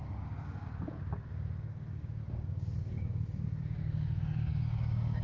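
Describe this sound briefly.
A motor vehicle passing close by.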